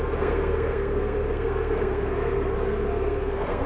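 Motorcycle engine running steadily with a low rumble, as heard while riding.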